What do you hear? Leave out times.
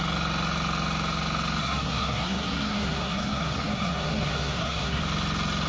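Small engine of a pagong (turtle) hand tiller running under heavy load as the machine bogs down in deep paddy mud. It dips briefly.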